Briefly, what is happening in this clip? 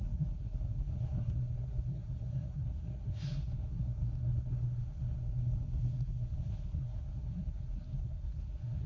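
Steady low rumble and hum inside a moving Miyajima Ropeway cable-car cabin, with a few faint clicks and creaks.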